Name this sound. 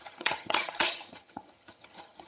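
plastic bag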